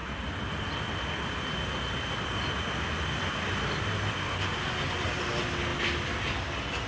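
Steady street-traffic noise that swells gently and eases off near the end, with a faint thin high whine held through the middle.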